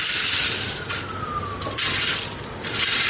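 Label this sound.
rake on gravel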